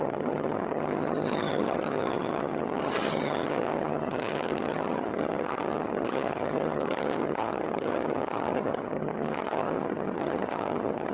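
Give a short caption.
Citywide New Year's Eve fireworks heard from a distance: a continuous dense crackle of countless bangers and rockets.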